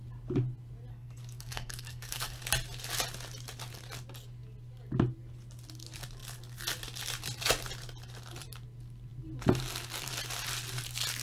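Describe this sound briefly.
Foil trading-card pack wrappers crinkling and tearing open, with cards being shuffled and handled in irregular bursts and a few sharp knocks against the table. A steady low hum runs underneath.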